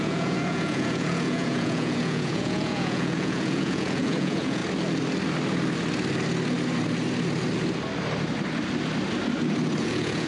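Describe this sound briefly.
Motorcycle engine running continuously as the bike circles the vertical wooden wall of a wall-of-death drum, its note holding fairly steady with brief small dips.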